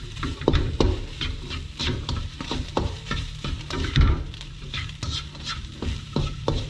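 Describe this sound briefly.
Slotted spatula scraping and turning rice and egg in a nonstick frying pan, breaking up the rice, with the food sizzling in oil.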